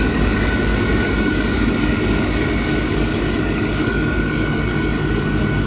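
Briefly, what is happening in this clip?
Bizon Z056 combine harvester's SW-400 six-cylinder diesel engine running steadily, with a thin high whine over its low drone, as the combine moves off across the field.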